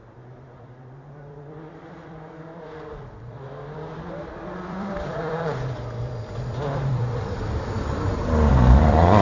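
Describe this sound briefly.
A turbocharged World Rally Car engine approaches on a gravel stage, getting steadily louder.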